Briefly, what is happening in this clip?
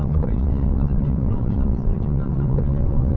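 Inside a moving car: steady engine and road rumble while driving.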